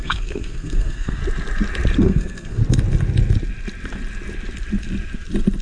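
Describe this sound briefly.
Water gurgling and sloshing around the camera, broken by many irregular knocks and splashes.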